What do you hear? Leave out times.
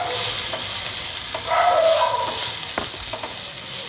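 Onion, garlic, tomato and fenugreek leaves sizzling in hot oil in a pan, with a steady hiss.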